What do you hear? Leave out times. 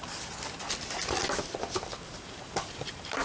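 A few sharp clicks and brief rustles from handling a metal binder clip and a pen against a fabric-covered cardboard folder.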